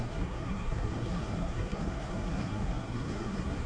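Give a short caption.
BMW S1000RR inline-four engine running at riding speed, heard with heavy wind rush over the microphone.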